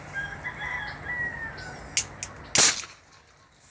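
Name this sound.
gunshot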